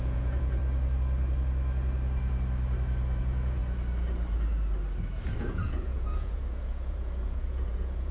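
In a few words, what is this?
truck engine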